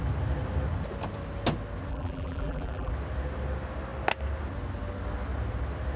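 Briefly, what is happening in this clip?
Low steady rumble of a vehicle running.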